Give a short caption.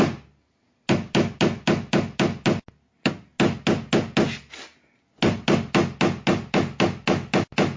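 A small hammer tapping a PDR tap-down punch against a car door panel.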